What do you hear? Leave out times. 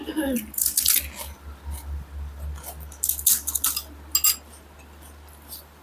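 Two people quickly eating pani puri (golgappa): crisp hollow puri shells cracked open with the fingers and crunched, with chewing and light clinks on steel plates and bowls, heard as scattered clicks and crackles.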